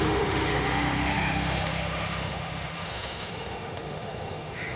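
A motor engine running steadily, louder for the first two seconds or so and then fading, with a short high call near the end.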